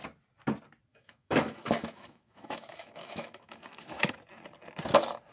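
Hands handling the collection box's clear plastic tray and booster packs: a run of plastic crackles, clicks and knocks, with a few sharper knocks about a second in and again near the end.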